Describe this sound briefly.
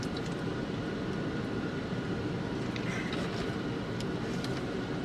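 Steady low hum inside a car, from its idling engine and air-conditioning fan, with a few faint clicks from handling food containers.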